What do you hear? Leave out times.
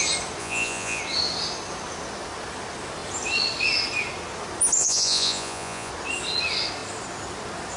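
Small birds chirping and calling over and over, short repeated notes, over a steady background noise.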